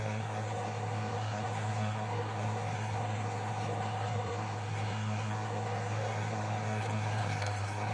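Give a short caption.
Stump grinder's engine running steadily under load as its cutter wheel grinds into a small tree stump.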